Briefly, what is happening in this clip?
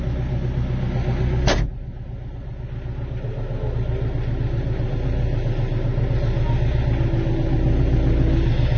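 Tractor engine running steadily at close range while its front loader works.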